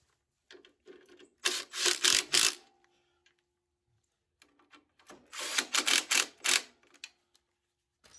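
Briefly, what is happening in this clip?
Cordless impact gun running in five short bursts of rapid hammering, snugging the clutch pressure plate bolts down onto the flywheel.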